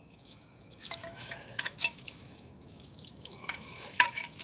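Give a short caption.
Water from a garden hose splashing and dripping over a small metal fuel tank as it is rinsed and scrubbed with steel wool, with a few sharp clicks as the tank is handled.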